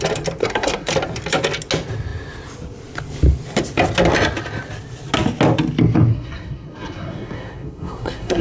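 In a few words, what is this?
screwdriver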